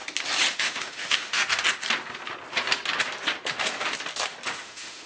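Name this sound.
packing paper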